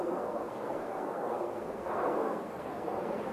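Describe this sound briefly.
Jet airliner engine noise: a rough, uneven rumble that swells and dips several times, with no steady tone.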